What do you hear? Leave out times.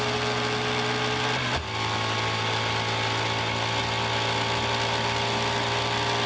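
1972 BMW R75/5's air-cooled flat-twin engine running hard at racing speed, heard from on board.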